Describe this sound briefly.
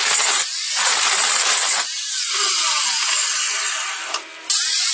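Angle grinder with an abrasive disc grinding the steel of a blacksmith's hammer-chisel held in a vise.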